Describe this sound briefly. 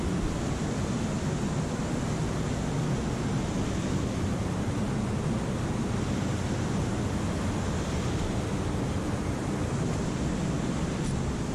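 Fast creek water rushing steadily, a loud even hiss with a heavy low rumble underneath.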